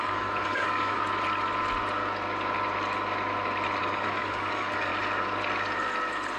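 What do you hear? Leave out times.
Angel twin-gear juicer running, its stainless steel gears crushing oranges pressed in with a wooden pusher: a steady mechanical hum with a few faint clicks.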